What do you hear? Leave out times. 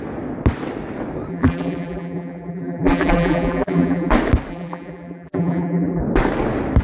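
Aerial fireworks display.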